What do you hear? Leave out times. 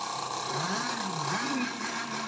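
Small gasoline outboard motor on a racing boat revving up and down, its pitch rising and falling several times.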